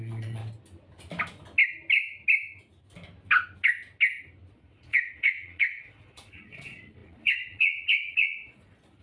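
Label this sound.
bulbul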